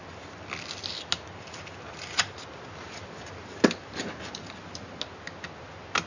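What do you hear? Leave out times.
Irregular small clicks and taps of plastic and metal parts inside an opened laptop being handled, unclipped and set down, a dozen or so sharper clicks among softer rustles.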